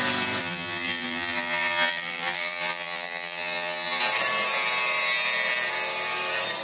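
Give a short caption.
Table saw running, its blade ripping thick wooden boards lengthwise, with the cutting noise changing as each board is pushed through.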